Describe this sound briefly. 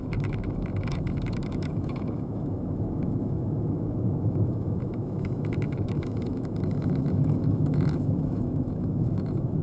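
A Nissan Dayz turbo kei car driving on a winding road, heard from inside the cabin as a steady low rumble of engine and tyre noise.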